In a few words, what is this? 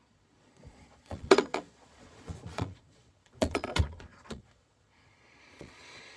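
handling noise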